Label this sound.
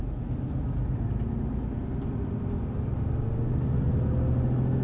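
truck engine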